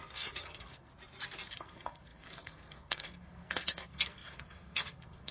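Hand tools and steel brake parts clinking: about a dozen irregular, sharp metallic clicks and clinks as the brake-line bracket's 10 mm bolt is taken out and the caliper is handled.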